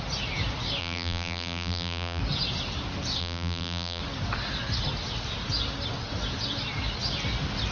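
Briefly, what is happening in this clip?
Songbirds chirping and singing in quick, repeated downward-sweeping notes, over a steady low rumble.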